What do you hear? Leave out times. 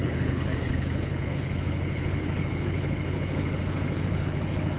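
Cruiser motorcycle engine running steadily at road speed, heard from the rider's seat.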